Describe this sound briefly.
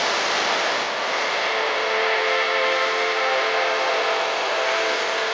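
A steady rushing noise, like wind.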